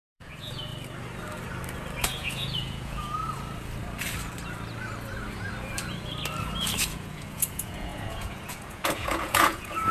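Outdoor garden ambience: small birds chirping here and there, with a few short sharp clicks and a low steady hum underneath.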